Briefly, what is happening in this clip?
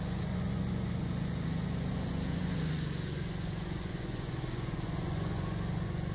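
Quad (ATV) engine under the rider, revving up and down as the quad crawls and climbs through deep ruts and mud.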